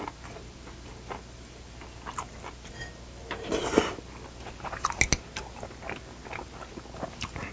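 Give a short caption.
A person chewing and eating close to the microphone: soft wet mouth sounds with scattered short clicks of a spoon and chopsticks against a ceramic bowl and plate.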